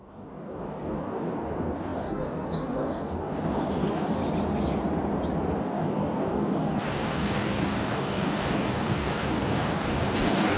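Outdoor garden ambience fading in: a steady rushing hiss with a few short bird chirps about one and a half to three and a half seconds in. About six and a half seconds in it turns into a brighter, fuller rushing of water falling over a small stone cascade.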